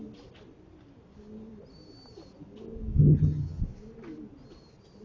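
Domestic pigeons cooing over and over at a rooftop loft. A short, loud low rumble about three seconds in is the loudest sound.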